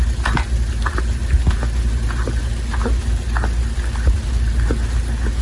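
American shorthair brown tabby cat licking himself while grooming: short, wet licking clicks at an irregular pace of about one or two a second, over a steady low hum.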